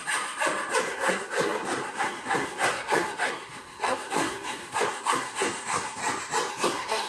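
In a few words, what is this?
coping saw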